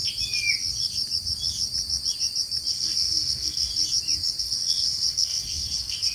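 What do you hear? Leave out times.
Steady, high-pitched trilling of insects.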